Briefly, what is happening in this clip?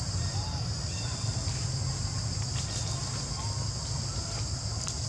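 Steady high-pitched chorus of insects.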